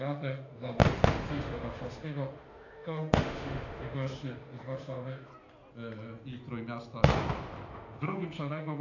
Lidzbark Warmiński, Bishops Castle, Battle - Napoleon's battle (part 1)
The biggest battle of Napoleon's east campaigne which took place in Warmia region (former East Preussia).
Lidzbark Warmiński, Poland, 7 June 2014